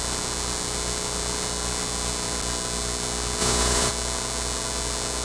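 Steady low electrical hum with a faint even hiss, unchanging throughout.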